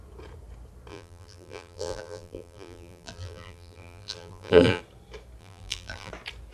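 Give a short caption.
Close-up mouth sounds of a person eating Khmer rice noodles in soup: steady wet chewing and lip smacks, with a few louder slurps.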